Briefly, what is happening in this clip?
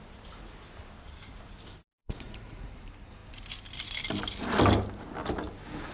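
Keys jangling with a series of knocks and clatters from a door.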